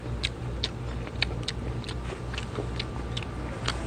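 A person chewing food close to the microphone: quiet, irregular mouth clicks, a few a second, over a low steady hum.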